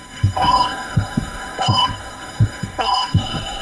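Heart monitor beeping steadily, one short pitched beep about every 1.2 seconds, over a heartbeat's paired low thumps, lub-dub, a little under one and a half beats a second.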